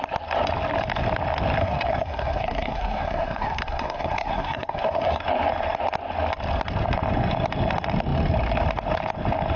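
Onboard sound of an off-road bike riding a rough dirt trail: a steady rushing noise and low rumble, with frequent rapid clicks and rattles as the bike and its knobby tyres hit bumps.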